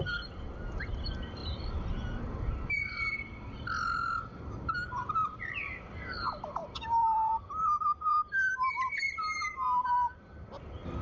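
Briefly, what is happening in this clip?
Several pied butcherbirds singing together: a chorus of clear, fluting whistled notes and glides that overlap one another.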